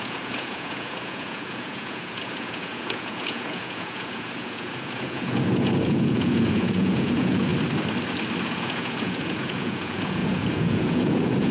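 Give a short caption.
Steady heavy rain pattering on window glass, heard from indoors.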